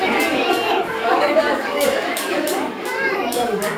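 Many young children's voices and adult voices chattering over one another, with no single clear speaker.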